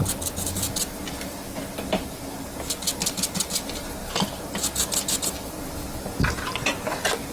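A small metal hand tool scraping at a circuit board in short bursts of rapid scratching, with a few separate light taps of tools on the board and bench, the sharpest about six and a half seconds in. The scraping comes from clearing solder mask off the blue PCB around damaged tracks.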